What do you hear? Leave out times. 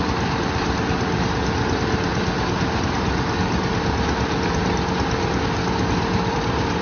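Kubota DC-105X rice combine harvester running at work: its diesel engine and threshing machinery give a continuous, even drone with a steady whine through it.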